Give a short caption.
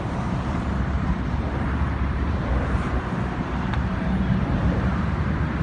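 Heavy diesel recovery trucks' engines running steadily at standstill, with motorway traffic passing.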